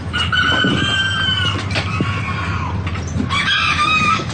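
A rooster crowing twice: a long crow, then a shorter one about three seconds later.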